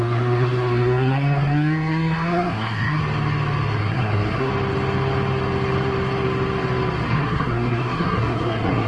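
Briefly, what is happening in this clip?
Snowmobile engine running under way, heard from the seat, its pitch rising and falling as the throttle is opened and eased.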